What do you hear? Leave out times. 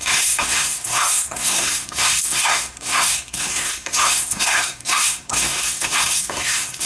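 Wooden spatula scraping across a nonstick frying pan as split lentils are stirred and roasted dry, the grains rattling against the pan.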